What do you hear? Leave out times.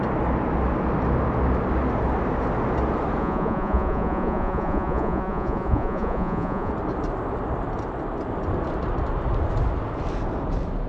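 Steady rushing noise of a bicycle ride heard from a handlebar-mounted camera: wind and rolling noise with a strong low rumble, echoing inside a road tunnel, and faint clicks here and there.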